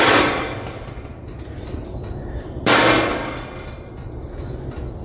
Sound effects > Objects / House appliances
METLImpt-Samsung Galaxy Smartphone, CU Hits, Thin, Cymbal Like Nicholas Judy TDC
Thin, cymbal-like metal hits.
hit, metal, cymbal, Phone-recording, thin